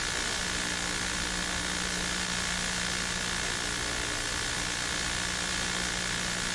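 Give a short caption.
Steady hiss with a faint electrical hum, with no sound from the scene itself: recording or transfer noise.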